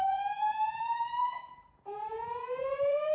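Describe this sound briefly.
Fire alarm speakers sounding a slow whoop evacuation tone through the Notifier NFS2-3030 voice system's Gentex speaker strobes.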